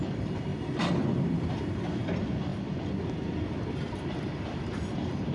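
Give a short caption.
Broad-gauge freight train of covered wagons rolling past, a steady heavy rumble of wheels on rail with sharp clanks and clicks now and then as the wheels cross the rail joints.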